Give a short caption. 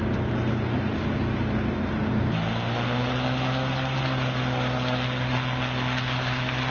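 Small reconnaissance drone's piston engine running steadily on its catapult launcher before launch, a constant droning hum.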